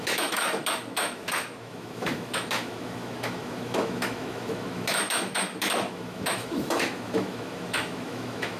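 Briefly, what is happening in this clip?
Air hockey puck and mallets clacking: rallies of sharp knocks as the puck is struck by the mallets and rebounds off the table's rails, coming in quick clusters with single hits between.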